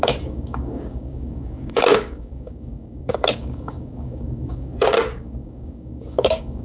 Sound effects > Objects / House appliances
TOYMisc-Samsung Galaxy Smartphone, CU Chatter Telephone, Receiver, Pick Up, Hang Up Nicholas Judy TDC
A chatter telephone receiver being picked up and hanged up.
chatter-telephone, hang-up, Phone-recording, pick-up, receiver